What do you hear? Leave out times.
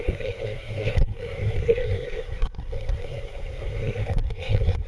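Muffled underwater sound picked up by a camera in a waterproof housing: a low, fluctuating rumble of water moving past, with a steady drone running underneath.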